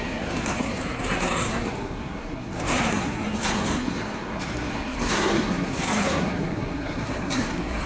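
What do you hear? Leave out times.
Empty freight train's wagons rolling past on steel wheels: a steady rumbling, clattering rush from wheels on rail, with a few louder surges.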